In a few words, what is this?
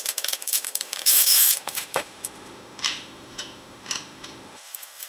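drill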